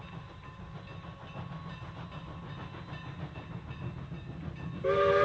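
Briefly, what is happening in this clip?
Steam locomotive's chime whistle blowing the grade-crossing signal, long, long, short, long, over the low rumble of the passing train.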